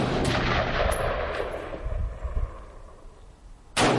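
Two single rifle shots from an AR-15-style rifle, about four seconds apart. Each sharp crack is followed by an echo that dies away over a couple of seconds.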